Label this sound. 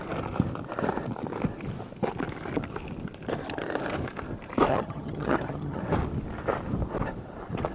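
footsteps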